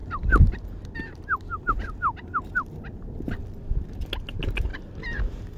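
Chukar partridge calling: a rapid run of short, falling chuck notes, about four a second for some three seconds, then a few higher notes near the end. Footsteps crunch on loose stones.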